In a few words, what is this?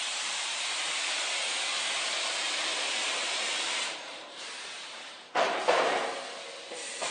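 vacuum lifter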